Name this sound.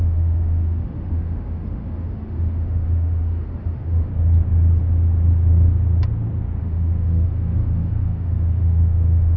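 drone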